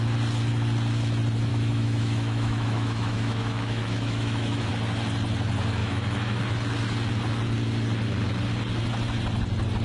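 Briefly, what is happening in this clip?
Homemade helicopter's engine and rotor running at steady high power as it hovers low, a strong low drone with little change in pitch.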